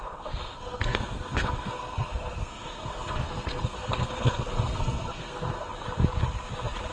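Mountain bike climbing a rocky trail, heard from a camera on the bike: gusty low rumble of wind buffeting the microphone, with scattered clicks and rattles of the bike over rock.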